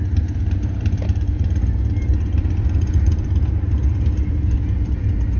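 Car engine and cabin noise heard from inside a small car: a steady low rumble with a faint steady hum.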